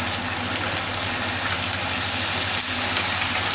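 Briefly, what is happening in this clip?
Pork, okra and onions sizzling steadily in sauce in a frying pan.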